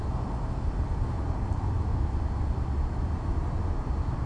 Gunter St, Austin, TX, USA - Shelter in Place
Recorded with Sound Devices 633 and Lom USIs
24 March 2020, 23:30